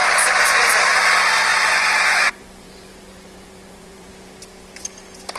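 Arena crowd applauding and cheering after a tennis point, cutting off abruptly about two and a half seconds in. Then a quiet stretch with a steady low hum and a few faint sharp knocks near the end.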